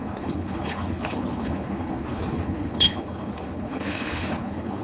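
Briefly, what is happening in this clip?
Noodles in broth being slurped and chewed, with several short, wet slurps over a steady low background noise.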